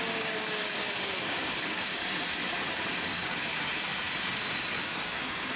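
Freight train cars rolling past at close range: a steady rumble and hiss of steel wheels on rail, with occasional clicks. A faint tone slides down in pitch and fades out about one and a half seconds in.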